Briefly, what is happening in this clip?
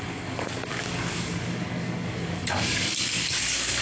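M7 railcar lavatory sink.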